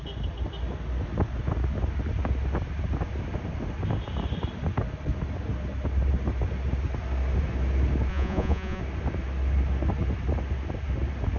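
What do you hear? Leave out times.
Road vehicle travelling: a steady low rumble of engine and road, with frequent rattles and knocks and some wind on the microphone.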